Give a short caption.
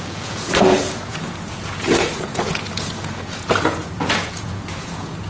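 A few scattered knocks and clatters of handling work.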